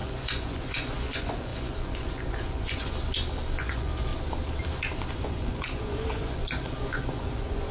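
A young child chewing mouthfuls of banh xeo, the crispy Vietnamese crepe, with irregular small sharp clicks and crunches of the mouth.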